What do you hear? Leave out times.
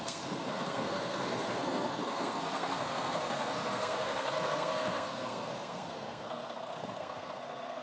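Freightliner Cascadia 125 tractor's diesel engine idling steadily, with several short, sharp hisses of released air from the truck's air brake system.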